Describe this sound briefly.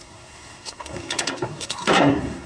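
Half-inch drive ratchet clicking in short runs while working a stiff 15 mm fuel-tank strap bolt loose.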